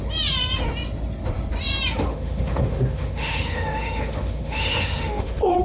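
A domestic cat meowing at a stink bug it is watching: four high, wavering calls, then a shorter, louder, lower call near the end.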